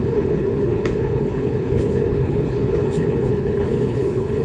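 A steady mechanical hum, with a few faint light clicks about one, two and three seconds in.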